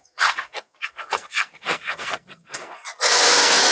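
Irregular scuffs and clicks. About two and a half seconds in, an electric pressure washer starts abruptly: a steady hiss of its water jet hitting a car bonnet over a steady motor whine, the loudest sound here.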